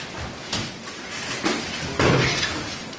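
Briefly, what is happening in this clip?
Several dull thuds of aikido practitioners being thrown and falling onto the mats.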